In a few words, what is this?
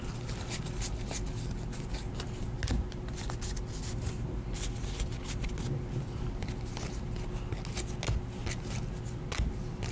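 trading cards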